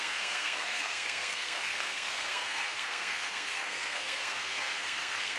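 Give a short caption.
Audience applauding, a dense, steady wash of clapping.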